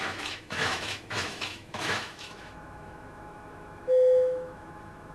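A cat scratching in pellet cat litter: four or five rustling scrapes over the first two and a half seconds. About four seconds in comes a single short, bright chime that fades within half a second, the loudest sound here.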